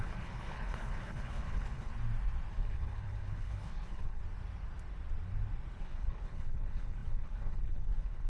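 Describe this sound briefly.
Road noise from a car driving in city traffic.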